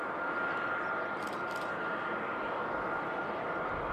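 Steady airliner jet noise: a rushing hiss with a constant high whine running unchanged.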